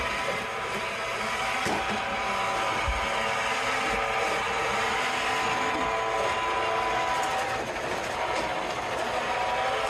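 iRobot Roomba j7+ robot vacuum running, a steady whir with a faint whine, with one short knock about two seconds in.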